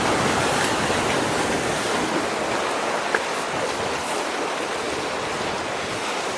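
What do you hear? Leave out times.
Steady rush of wind and sea surf, with gusts buffeting the microphone.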